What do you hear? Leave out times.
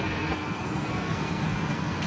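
Ex-JNR KiHa 28 and KiHa 52 diesel railcars idling with a steady engine drone.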